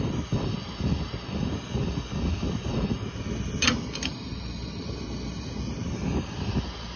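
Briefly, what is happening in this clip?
Handheld gas torch burning with a steady hiss as it heats a warped oil pump cover clamped flat to be straightened.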